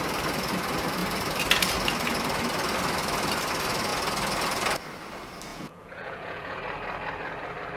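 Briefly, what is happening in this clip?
Diesel shunting locomotive engine running, in several spliced recordings.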